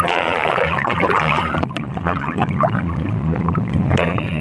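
A gill net being hauled by hand into a small wooden fishing boat: water splashing and dripping off the mesh, with scattered knocks against the hull, over a steady low rumble.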